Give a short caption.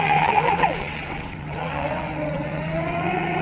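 Atomik Barbwire XL RC boat's electric motor whining at speed on a 3S battery.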